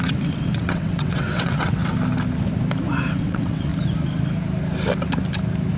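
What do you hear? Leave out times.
Metal spoon clinking and scraping against shellfish shells and aluminium foil, a scatter of sharp separate clicks, over a steady low hum.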